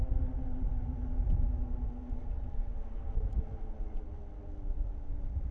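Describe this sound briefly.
Wind buffeting the microphone of an e-bike rolling along a paved trail, with a steady hum from the electric motor and tyres.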